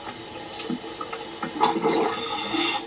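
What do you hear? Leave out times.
Underwater ambience.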